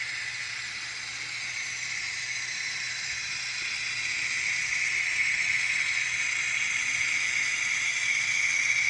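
N-scale model train running on the track: a steady high whirring hiss from the locomotive's motor and the wheels on the rails, getting louder about halfway through as the train comes closer.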